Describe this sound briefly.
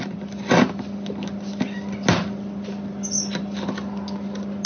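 Steel parts of a pneumatic impact wrench being worked apart and handled on a steel diamond-plate bench: scattered clicks, knocks and metallic clinks.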